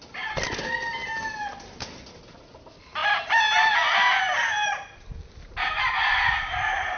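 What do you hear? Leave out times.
Several gamecocks crowing one after another, about nine long crows in turn, some overlapping as different birds answer each other.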